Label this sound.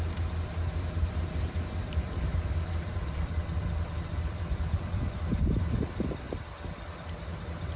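vehicle engine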